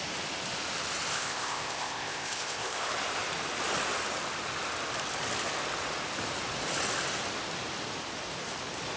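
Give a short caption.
Shallow sea surf washing in over the shore.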